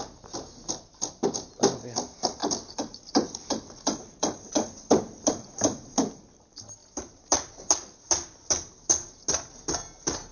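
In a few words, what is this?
tapping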